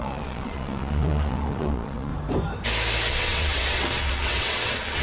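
Knocks from a wooden panel being handled on a table, the loudest a thump about a second in; then a woodworking machine's motor cuts in suddenly and runs steadily, a low hum under an even rushing noise.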